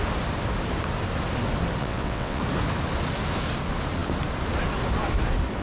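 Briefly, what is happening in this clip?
Rough sea surf washing against a rocky shore, with wind rumbling on the microphone.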